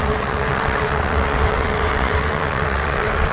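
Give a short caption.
Airbus A320neo jet engines running at taxi power: a steady whine over a broad rumble that grows slowly louder as the airliner rolls closer.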